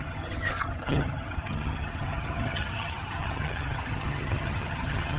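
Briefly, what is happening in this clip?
Ford Transit Mk6 recovery truck's engine idling with a steady low hum.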